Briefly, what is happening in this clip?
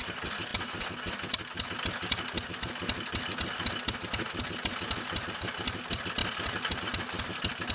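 2 hp Fairbanks Morse Model Z flywheel engine, set up with a Wall vacuum pump, running just after being hand-cranked.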